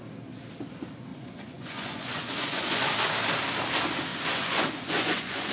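Packing wrap rustling and crinkling as it is handled while vacuum tubes are taken out of it. It starts about two seconds in and grows louder.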